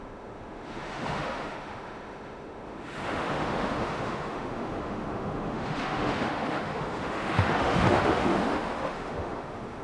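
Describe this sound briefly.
Sea surf.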